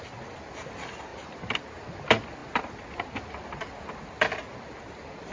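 Irregular sharp clicks and knocks from camp gear being handled and set down, the two loudest about two seconds apart, over the steady rush of a shallow creek.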